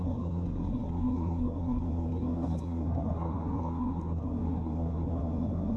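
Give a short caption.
The Exocet's Mazda Miata 1.6-litre four-cylinder engine runs under way on track, holding fairly steady revs that slowly sag.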